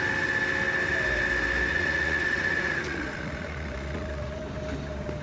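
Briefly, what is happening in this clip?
Excavator and small dump truck engines running.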